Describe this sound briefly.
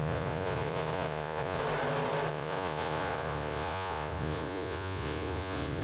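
A pack of open-wheel modified race cars running laps on a dirt oval, their engines blending into a loud, steady drone. Several engine pitches waver up and down as the cars work through the turns and along the straights.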